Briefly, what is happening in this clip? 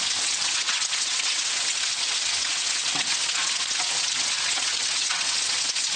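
Hail and heavy rain pelting down, a dense, steady hiss of ice pellets and water striking hard ground.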